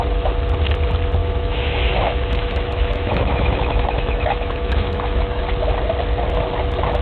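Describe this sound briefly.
African elephants drinking at a waterhole.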